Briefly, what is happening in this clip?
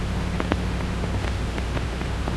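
Steady hiss with a low hum and scattered faint clicks and crackles: surface noise of an old 1940s film soundtrack.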